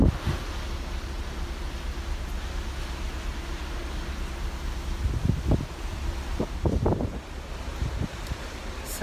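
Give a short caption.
Wind blowing across the microphone over a steady low rumble and hiss.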